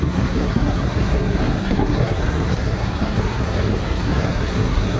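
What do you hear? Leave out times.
Honda NC700X's parallel-twin engine running at a steady cruise, mixed with heavy wind buffeting on an unshielded action-camera microphone.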